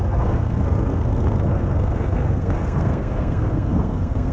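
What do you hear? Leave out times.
Adventure motorcycle engine running under way, its pitch rising a few times as the throttle opens, over steady wind and road noise while riding a rough dirt and cobblestone track.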